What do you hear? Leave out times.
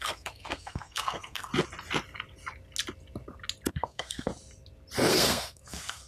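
Close-up eating sounds of crispy Popeyes fried chicken: irregular sharp crunches of the breading and chewing, with short pauses between bites and a few brief louder breathy swishes.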